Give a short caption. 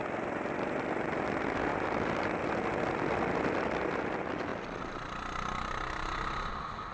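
Sodi rental kart's four-stroke engine running at speed, heard on board, its pitch rising and falling with the throttle through the corners.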